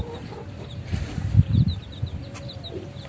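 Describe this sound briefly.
Chicks peeping.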